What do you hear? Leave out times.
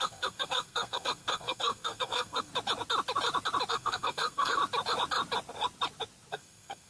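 Chukar partridge calling.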